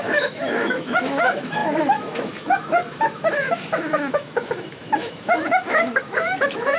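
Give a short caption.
Several young puppies whimpering and yipping, many short high calls overlapping one another.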